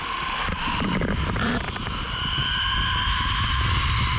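Zip-line trolley pulleys running along the steel cable, a steady whirring whine that grows louder as the ride picks up speed. Wind buffets the microphone, with a few knocks early on.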